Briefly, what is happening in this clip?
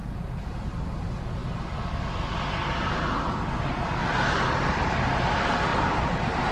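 Heavy-duty pickup trucks towing horse trailers driving past.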